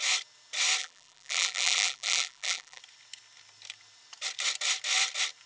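White stretchy fabric rubbing and rustling as it is handled and moved on a table, in a series of short, irregular bursts.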